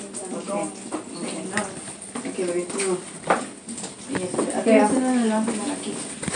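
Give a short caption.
Baseball cards being flipped through by hand, giving light clicks and rustles.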